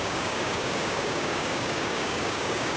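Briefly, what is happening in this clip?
Steady rush of a rain-swollen creek, its fast, turbulent current churning through shallow rapids.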